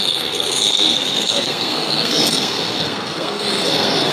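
Busy exhibition-hall background: a mix of crowd chatter and hall noise, with a steady high-pitched tone running through it.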